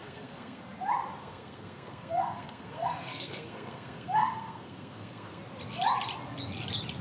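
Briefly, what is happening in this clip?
Animal calling.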